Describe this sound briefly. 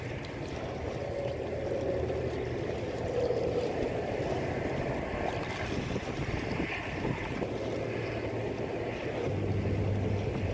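Wind buffeting the microphone over choppy open water, with waves lapping and a low steady hum underneath.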